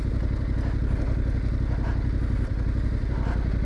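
Yamaha Ténéré adventure motorcycle's engine running at low, steady revs as it is ridden slowly along a rough dirt track.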